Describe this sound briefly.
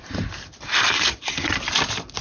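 Paper and card pages of a handmade junk journal rustling and crinkling as they are handled and turned.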